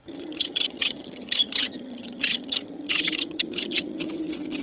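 Cleaver slicing raw pork on a cutting board: a run of short, irregular cutting strokes, with a faint steady hum underneath.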